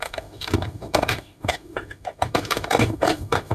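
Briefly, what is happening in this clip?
Screws being driven by hand with a screwdriver into the plastic housing of an old Philips hand mixer, with irregular small clicks and ticks from the screwdriver and the casing being handled.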